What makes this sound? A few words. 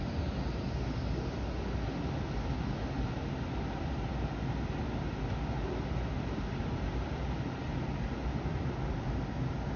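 train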